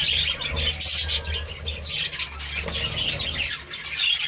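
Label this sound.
budgie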